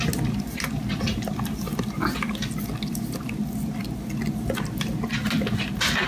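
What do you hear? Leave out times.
A basset hound licking a pan.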